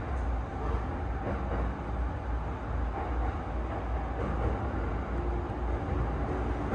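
E217-series electric train heard from inside the driver's cab, pulling away from an underground station into the tunnel: a steady low rumble of wheels and running gear under a haze of tunnel noise.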